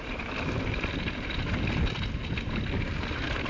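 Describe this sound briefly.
Wind buffeting the microphone and mountain bike tyres rolling over a dirt and gravel trail on a fast descent, with occasional knocks and rattles from the bike over bumps.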